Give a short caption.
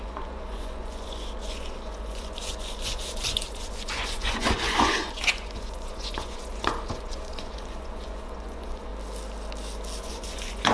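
A knife slicing through a smoked brisket and knocking on a wooden cutting board in several separate strokes, over a steady background hum.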